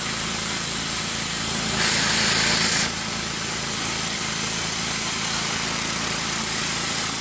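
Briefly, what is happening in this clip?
Whirlaway rotary flat surface cleaner hissing steadily as its spinning spray bar jets high-pressure water onto block paving, over the steady hum of the pressure washer's Honda GX390 petrol engine.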